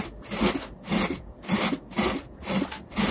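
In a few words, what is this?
sewing machine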